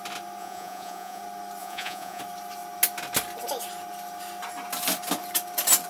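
A steady electrical hum holding one pitch, with scattered small clicks and taps, several of them close together near the end.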